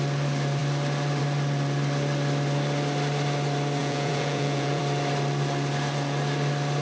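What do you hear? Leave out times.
1970 Johnson 9.5 hp two-stroke outboard motor running steadily under way, holding one even pitch throughout.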